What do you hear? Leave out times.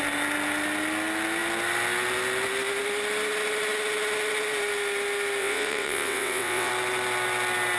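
Racing motorcycle engine revving hard on a track lap, heard from onboard with wind rushing over the camera.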